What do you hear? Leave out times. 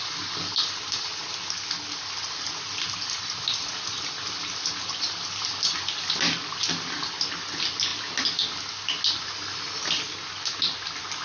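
Samosas deep-frying in hot oil in a kadai.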